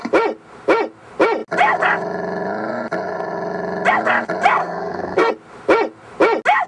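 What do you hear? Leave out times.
Dog growling steadily, broken by about a dozen short barks that come in loose clusters of two to four.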